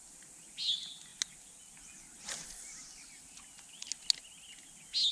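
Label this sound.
bird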